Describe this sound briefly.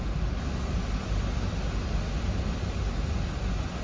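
Strong hurricane wind heard from inside a car's cabin: a steady rushing noise with a low, uneven rumble as gusts press on the car.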